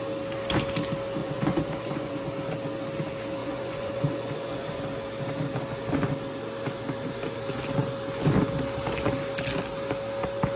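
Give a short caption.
Aeroswift vacuum cleaner running with a steady motor whine while it sucks up dry crunchy debris, which crackles and ticks in scattered clicks.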